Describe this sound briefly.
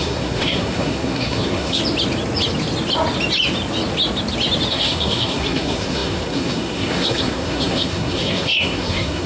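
Small songbirds chirping, many short high calls scattered throughout.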